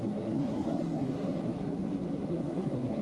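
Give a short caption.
Steady cabin noise inside a Boeing 757-28A in flight: the Rolls-Royce RB211 engines and the airflow over the fuselage, heard as an even, deep rush that does not change.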